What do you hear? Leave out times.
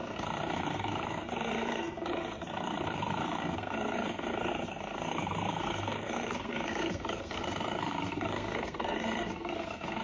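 Small homemade steam engine running steadily on low-pressure compressed air (about 5 psi), with a rapid even chuffing of exhaust and fast mechanical clicking from its gears and valve linkage.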